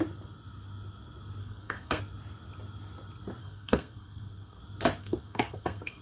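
A plastic bottle of cooking oil being handled and poured into a non-stick pan: scattered short, sharp clicks and ticks, about ten of them, most bunched in the second half.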